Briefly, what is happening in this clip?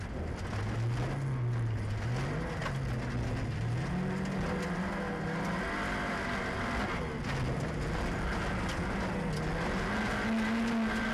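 Autocross car's engine heard from inside the stripped cabin, run hard.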